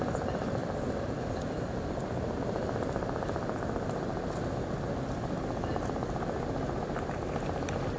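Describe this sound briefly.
Steady low engine rumble, even and unbroken, with no clear beat.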